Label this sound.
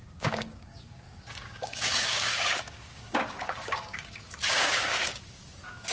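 water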